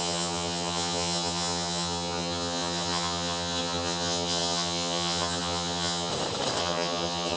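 Steady rushing noise of a moving train: wheels running on the rails mixed with wind, with no breaks or beat.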